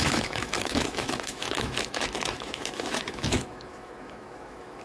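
Plastic snack bag of salt and pepper pistachios crinkling and rustling as it is handled, a dense run of sharp crackles that stops suddenly about three and a half seconds in.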